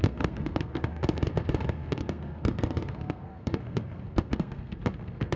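Aerial fireworks display: shells bursting in a rapid, overlapping barrage of sharp bangs and crackles, many each second, over a low rumble.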